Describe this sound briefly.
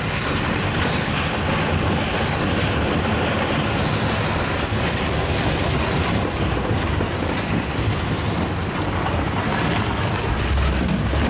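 A small boat's hull scraping and crunching over a gravel road as it is dragged on a chain behind a truck, with a low rumble underneath.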